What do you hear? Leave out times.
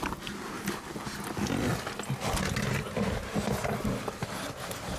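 A person's movement noise as they scramble over rough rock with a camera in hand.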